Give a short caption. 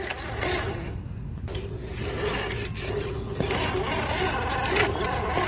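Electric motor and geared drivetrain of an RC4WD Toyota Hilux scale crawler whining as it crawls over rocks, the pitch wavering with the throttle and cutting out briefly several times. A few sharp knocks or clicks stand out.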